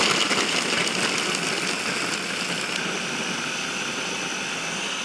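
KitchenAid mini food chopper running at speed, its blades grinding queso fresco fine. The motor starts suddenly, runs steadily for about five and a half seconds, then winds down near the end.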